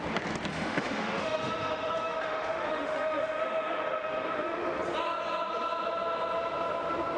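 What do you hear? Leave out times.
Futsal players shouting and calling to each other, echoing in a large gym hall, with the ball's kicks and bounces thudding on the wooden floor.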